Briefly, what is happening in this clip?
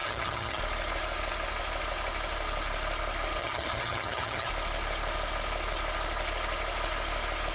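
Zetor Crystal 16145 Turbo tractor's turbocharged six-cylinder diesel engine running steadily at low idle while the tractor creeps slowly.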